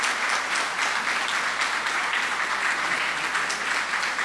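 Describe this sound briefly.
Sustained applause from a large seated audience, many hands clapping steadily at an even level.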